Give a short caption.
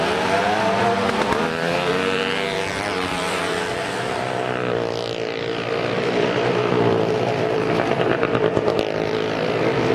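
Two or more motorcycle engines running continuously as the riders circle the vertical wooden wall of a well-of-death (maut ka kuan) drum, the pitch rising and falling as they rev.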